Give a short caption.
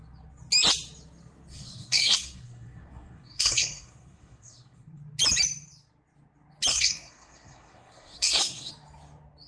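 Lovebird calling.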